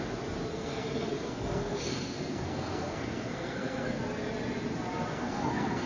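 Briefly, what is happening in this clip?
Steady din of a busy buffet hall: a low, even rumble with indistinct murmuring voices underneath.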